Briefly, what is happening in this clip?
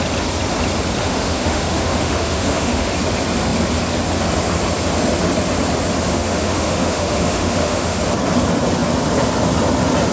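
Tractor-driven maize sheller-dehusker threshing maize cobs, with the Farmtrac tractor's engine running under load: a loud, steady mechanical din of the threshing drum and drives.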